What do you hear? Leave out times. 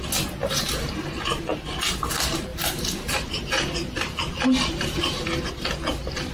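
Close-miked eating by hand: wet chewing and lip smacking of chicken and rice, with many sharp irregular clicks and small taps throughout.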